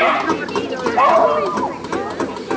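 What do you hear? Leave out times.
Dog barking repeatedly in short bursts, with a pause early on.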